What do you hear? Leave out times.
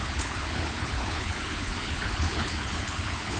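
Heavy rain hitting a car's windshield and roof, heard from inside the moving car: a steady hiss of rain with scattered drop ticks over a constant low road rumble.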